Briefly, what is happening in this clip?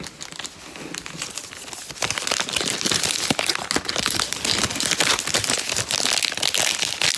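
Plastic wrapper of a football trading-card pack crinkling and being torn open.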